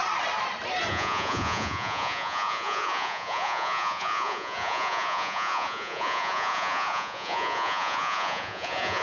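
Wrestling crowd shouting and cheering, many voices calling out at once, with a low thump about a second in.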